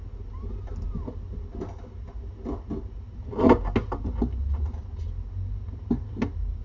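Soft rustling and small knocks as newborn kittens shift and climb over each other on a knitted blanket in a nesting box, over a steady low hum. The loudest cluster of knocks comes about three and a half seconds in, with a couple more about five and a half seconds in.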